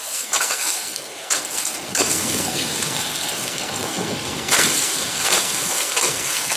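Weeding strokes: a hand tool scraping and chopping weeds out of dry, hard ground, one sharp scrape about every second, with a short pause in the middle.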